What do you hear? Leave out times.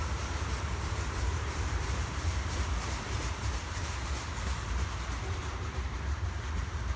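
Freight train of tank cars rolling past.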